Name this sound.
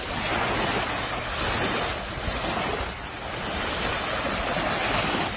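sea waves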